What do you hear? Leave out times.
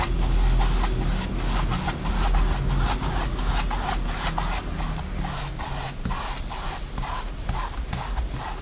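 Flat paintbrush spreading a coat of Mod Podge glue across a stretched canvas in quick back-and-forth strokes.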